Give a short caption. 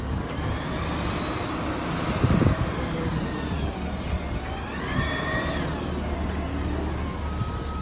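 Street traffic and a distant garbage truck's diesel engine running, a steady low hum.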